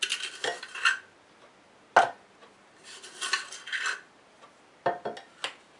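A ring of plastic measuring spoons clacking together while a spoon scoops sugar from a ceramic canister: scattered sharp clicks and short scraping rasps, with quiet gaps between.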